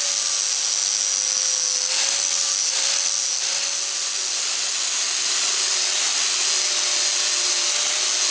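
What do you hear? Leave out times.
Hand-held electric angle grinder running with a sanding disc, sanding the edges of small aluminium parts. A steady whine that wavers slightly as the work is pressed on, over a harsh high hiss of abrasive on metal.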